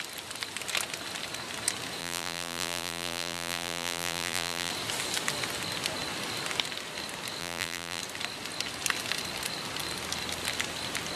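Food sizzling and bubbling in a camping pot on a portable gas stove: a steady crackle of many small pops, with a thin steady high tone throughout.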